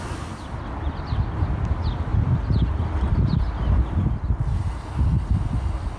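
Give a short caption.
Rolling and wind noise from a camera moving along with a bicycle on a paved path.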